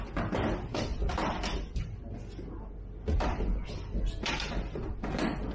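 Fighting sticks knocking sharply against each other and against padded armour and masks during a single-stick sparring exchange. A quick flurry of knocks comes first, then a short lull, then single hits and small clusters about a second apart.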